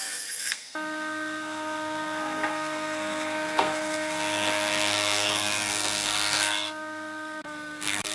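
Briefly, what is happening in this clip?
Woodworking machines milling boards: a table saw and a thickness planer running with a steady motor hum and the rushing noise of blades cutting wood.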